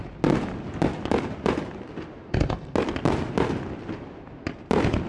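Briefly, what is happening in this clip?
Fireworks display.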